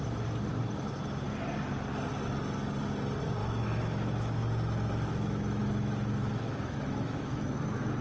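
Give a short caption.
Steady low mechanical hum and rumble, even in level throughout.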